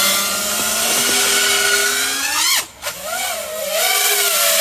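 FPV quadcopter's motors whining in flight, their pitch wavering with the throttle. Just before the middle the whine rises sharply, cuts out almost to silence for a moment, then comes back and wavers up and down.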